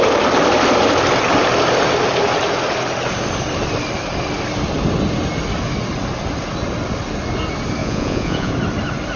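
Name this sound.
boat wake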